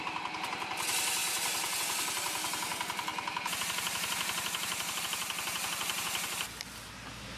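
Diesel engine chugging with a fast, even beat while driving a maize crusher that grinds dry corn kernels, a loud rattling grind over the engine. Near the end the sound changes abruptly to a steadier, lower hum.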